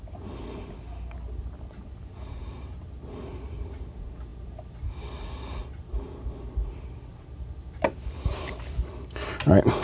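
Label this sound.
breathing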